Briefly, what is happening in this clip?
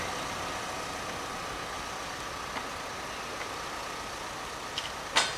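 A car passing on a wet road.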